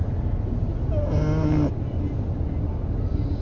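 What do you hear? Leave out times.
French bulldog snoring in its sleep.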